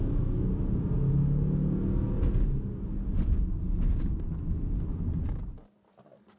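Audi A4 3.0 TDI's V6 diesel engine and road noise heard from inside the cabin while driving, a loud steady rumble whose engine note swells about one and a half seconds in. The sound cuts off abruptly a little over five and a half seconds in.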